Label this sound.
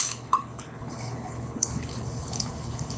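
soda pouring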